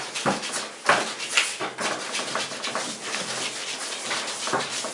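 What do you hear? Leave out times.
Hands rolling strands of soft bread dough back and forth on a tabletop: a soft, repeated rubbing, broken by scattered knocks and thumps.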